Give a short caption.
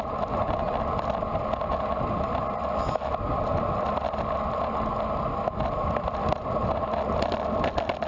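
Steady wind rush and road noise on an action camera mounted low on a road racing bicycle at speed, with a constant hum underneath.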